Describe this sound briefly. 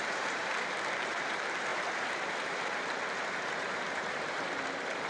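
A large arena crowd applauding steadily.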